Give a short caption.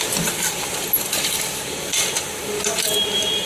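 Flat metal blade scraping and clicking along the grooves of a ceramic electric hot-plate base, clearing out the coil channels. Irregular scrapes and sharp clicks.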